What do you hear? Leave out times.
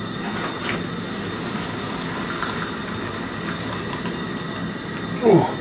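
Coleman camp stove burner turned up high, running with a steady rush, while hot water is poured from the pot into a foil meal pouch.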